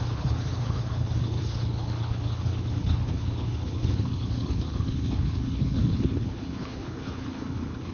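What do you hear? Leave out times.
A car engine idling steadily.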